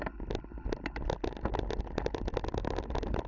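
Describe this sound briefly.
Mountain bike rolling fast down a dirt and leaf-covered singletrack, picked up by a camera on the bike: constant wind buffeting on the microphone over tyre rumble, with frequent rattles and knocks from the bike over rocks and roots.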